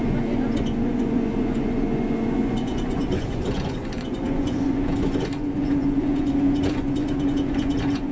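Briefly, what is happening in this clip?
Interior of a moving electric tram.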